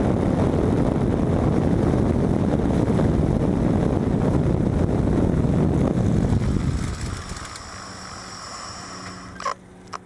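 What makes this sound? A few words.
aircraft engine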